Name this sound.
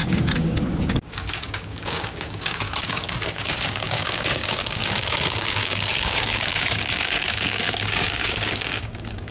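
chisel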